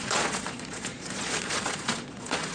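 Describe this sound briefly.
Thin clear plastic packing bag crinkling and rustling as hands dig through it and pull out the contents.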